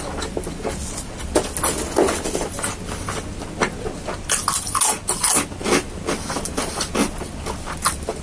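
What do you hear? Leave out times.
Close-miked chewing and crunching of rice and crispy fried food eaten by hand.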